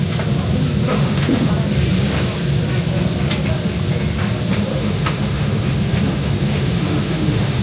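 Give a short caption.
Food sizzling on a hot teppanyaki griddle, a steady frying hiss, with sharp clicks of metal utensils several times throughout.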